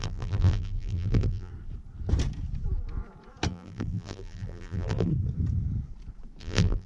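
Irregular knocks and clunks from handling a bass boat's bow-mounted trolling motor, over an uneven low rumble.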